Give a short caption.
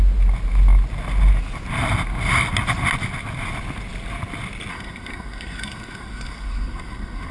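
Chairlift ride.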